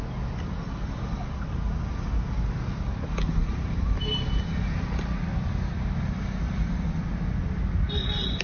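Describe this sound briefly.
A steady low engine hum, as of a vehicle running, with a few short high chirps over it.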